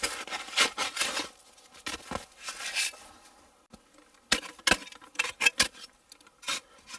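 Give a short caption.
Snow shovel digging into packed snow: the blade scrapes and cuts, and chunks of snow are lifted and tossed, in irregular strokes.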